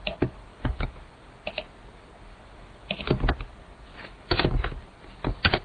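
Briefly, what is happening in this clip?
Irregular keystrokes on an IBM computer keyboard: single taps and short runs of a few keys, with pauses between.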